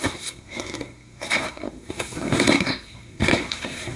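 Cardboard snack boxes being handled and shuffled: scraping, rustling and light taps, with one sharp knock about three and a half seconds in.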